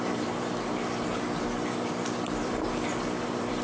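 Lamy AL-Star medium-nib fountain pen writing on paper: the nib's faint scratching, with a few light ticks about two and a half seconds in, over a steady background hum.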